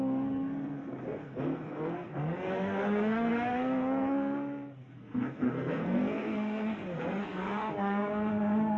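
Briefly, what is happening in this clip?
Ford Escort rally car's engine revving hard at speed on a gravel stage. The pitch dips at each gear change and climbs again.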